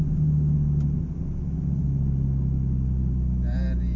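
Car engine and road noise heard inside the moving car's cabin: a steady low hum whose pitch drops a little just over a second in.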